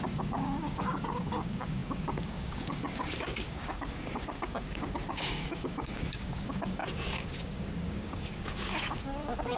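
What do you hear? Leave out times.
A flock of backyard hens clucking as they feed on grubs.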